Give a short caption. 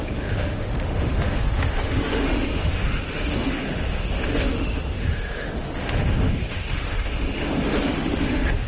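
YT Capra full-suspension mountain bike descending a dirt trail at speed: knobby tyres rumbling steadily over packed dirt and leaves, with sharp knocks from the bike over bumps now and then and wind buffeting the camera microphone.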